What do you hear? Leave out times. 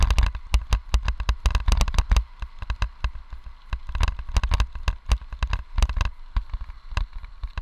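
Continuous rattling and knocking from a bike-mounted camera as the bike rides over gravel and dirt, over a heavy rumble of wind and ground noise.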